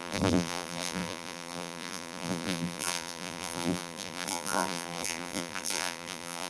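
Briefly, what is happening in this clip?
Stainless steel dog bowl clinking and rattling as puppies and their mother nose and lick at it, in a string of irregular sharp clinks.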